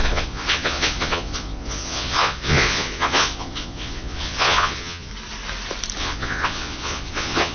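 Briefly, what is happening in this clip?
Black plastic bubble mailer crinkling and rustling in the hands as a knife cuts through its heavily taped seal, with irregular sharp crackles.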